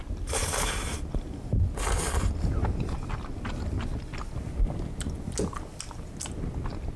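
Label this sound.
eating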